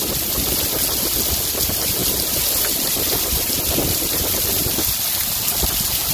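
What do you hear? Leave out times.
Heavy rain falling steadily, with runoff pouring and dripping off a roof edge.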